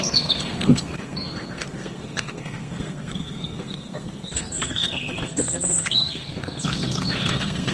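Chewing and crunching of crispy fried whole fish eaten by hand, as a scatter of small crunches and clicks. Birds chirp in the background near the start and again around four and a half to five and a half seconds in.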